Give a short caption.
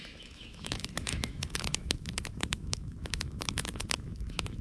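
Wood fire crackling.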